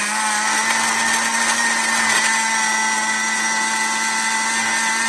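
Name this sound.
mixer grinder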